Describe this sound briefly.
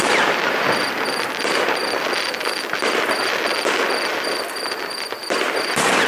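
Fireworks display: a dense, unbroken crackling of many small bursts.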